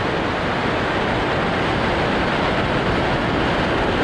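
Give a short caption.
Ocean surf.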